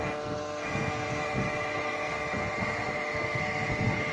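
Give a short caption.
CNC milling machine cutting a steel mold core with a small end mill under flood coolant: a steady whine with several tones over a rough cutting noise.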